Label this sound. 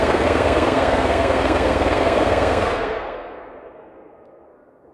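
machine gun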